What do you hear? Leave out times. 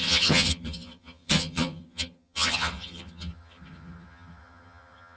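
Water splashing in several short bursts.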